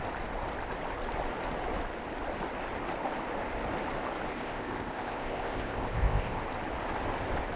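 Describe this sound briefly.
Steady rush of fast-flowing water from a mountain lake's outlet current.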